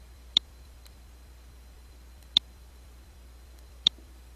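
Three sharp clicks of a computer mouse button, spaced about one and a half to two seconds apart, over a steady low hum.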